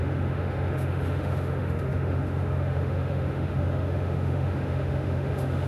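Steady low rumble of river water pouring out below a dam, even in level throughout.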